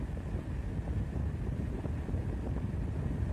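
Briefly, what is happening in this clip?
Wind rushing over the microphone of a camera on a moving bicycle: a loud, steady rumble.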